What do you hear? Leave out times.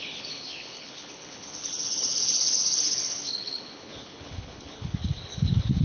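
Small songbirds singing.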